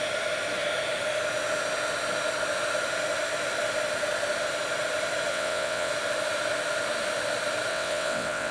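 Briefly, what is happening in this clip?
Handheld electric blow dryer running steadily, blowing air onto the paper to dry a wet watercolour wash. An even rushing noise with a steady hum in it.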